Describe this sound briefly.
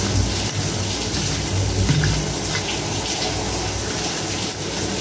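Hands squishing and mixing raw chicken pieces in a wet marinade in a steel bowl, over a steady hiss.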